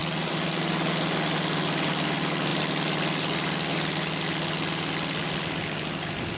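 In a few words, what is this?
combine harvester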